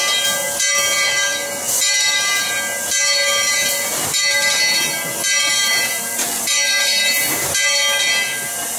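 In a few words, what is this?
locomotive bell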